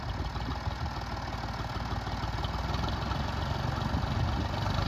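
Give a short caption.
Massey Ferguson 240 tractor's three-cylinder diesel engine working under heavy load as it tries to haul a loaded sugarcane trolley out of soft ground where it is stuck.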